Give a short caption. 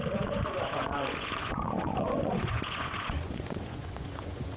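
Shower water spraying onto and around a GoPro Hero 7 Black lying in a bathtub, heard through the camera's own wet microphones as a steady hiss.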